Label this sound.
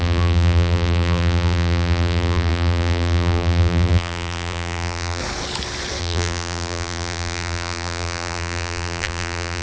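fountain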